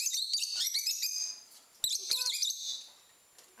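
Lovebirds chirping: a rapid run of high chirps through the first second and a half, then another burst about two seconds in.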